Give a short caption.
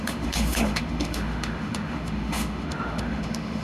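Hands rubbing and patting skincare product into the face and neck: faint scattered taps and soft rubbing.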